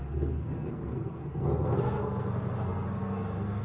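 Motor vehicle engine running with road traffic noise, a steady low rumble that swells about one and a half seconds in.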